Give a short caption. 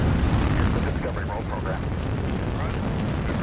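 Space Shuttle launch roar from the rocket engines at liftoff.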